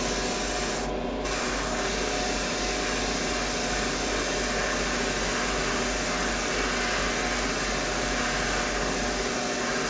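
Airbrush spraying paint: a steady hiss of air over a steady hum, the hiss cutting out briefly about a second in.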